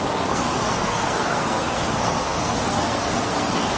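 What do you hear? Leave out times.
Outdoor evening ambience.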